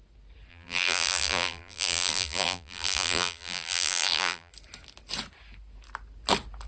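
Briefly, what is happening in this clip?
Hands squishing, folding and stretching thick glitter slime, making irregular wet crackles, clicks and small pops in clusters with short pauses between them.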